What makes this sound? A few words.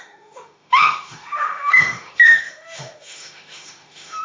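dog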